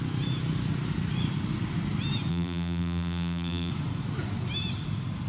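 Steady low rumble with a high, even hiss above it. A bird calls over the top in short arched chirps about once a second, growing louder toward the end.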